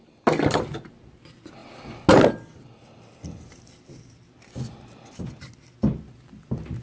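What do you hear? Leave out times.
Hand tools knocking and tapping on wood at a workbench while prying apart wooden handle pieces stuck together with too much crazy glue. Scattered single knocks.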